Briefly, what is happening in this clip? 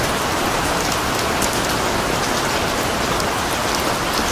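Steady rain: an even, constant hiss with many small, sharp drop ticks scattered through it.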